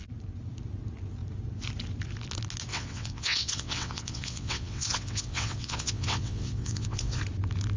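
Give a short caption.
Green slime with small beads mixed in, squeezed, stretched and pressed by hand, giving quick runs of sharp crackles and pops.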